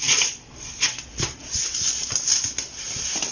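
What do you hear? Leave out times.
Rustling and scratching as hands stretch and smooth a black stretch wig cap over a foam mannequin head, fabric rubbing against the foam.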